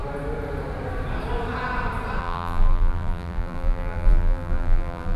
Outside the stadium, Buddhist Puja chanting voice, A group of elderly people are playing ball hammer, Binaural recordings, Zoom H4n+ Soundman OKM II